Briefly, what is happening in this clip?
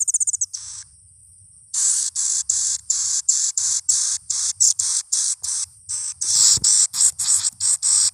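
Lure-call recording of an aprol bird.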